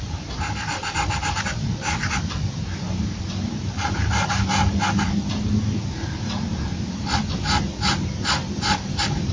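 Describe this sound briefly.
Charcoal pencil sketching on drawing paper: faint, quick scratchy strokes in bursts, with a few longer drawn strokes in between.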